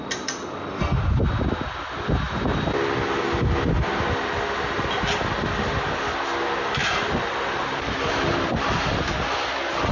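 Knocks, clicks and dull thumps of a steel crash guard and its mounting hardware being handled and fitted against a motorcycle frame, with one sharp metallic click about seven seconds in. A steady hum runs underneath.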